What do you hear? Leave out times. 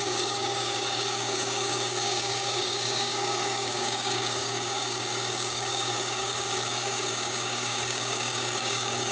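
Electric wet saw cutting agate: a steady motor hum under a high, even grinding tone as the stone is hand-fed into the water-cooled blade.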